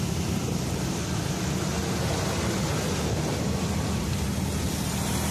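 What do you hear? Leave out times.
Steady road-traffic noise: vehicle engines running with a continuous low hum and a broad rushing wash.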